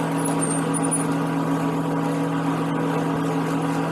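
A steady low hum, like a running appliance or mains hum, with a few faint soft sounds about the first second.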